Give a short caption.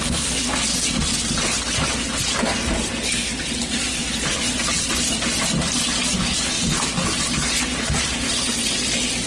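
Kitchen tap running into a sink, with splashing and frequent small knocks and clicks as things are washed under the water.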